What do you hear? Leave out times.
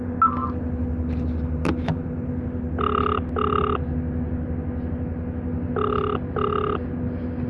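Telephone ringback tone over a phone's loudspeaker.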